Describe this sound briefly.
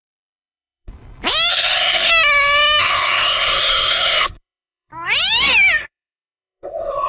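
Cats yowling as in a fight: a string of long, drawn-out, wavering yowls with short breaks between them, mixed with a few shorter falling meows.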